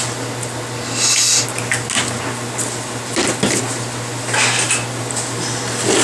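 Small ink spray bottles knocking and clicking lightly as they are set back into a plastic basket on a tabletop, a few separate taps spread out over several seconds.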